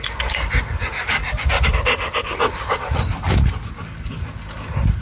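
Alaskan malamute panting close to the microphone, in short, irregular breaths.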